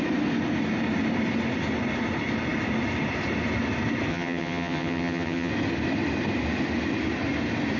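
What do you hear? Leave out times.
Freight train of Eanos and Eas bogie open wagons rolling past close by: a steady rumble of steel wheels on rail.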